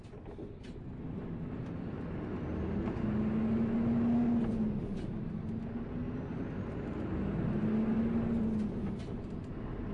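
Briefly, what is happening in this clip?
Mitsubishi Fuso Aerostar PKG-MP35UM city bus with a manual gearbox, heard from inside: the diesel engine runs at low speed with road and body noise.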